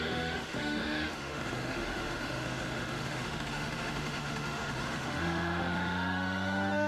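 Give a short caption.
Two-stroke 100cc 2Fast-kitted Minarelli AM6 motard engine running on a roller dyno with a Derbi exhaust fitted. It holds fairly steady revs.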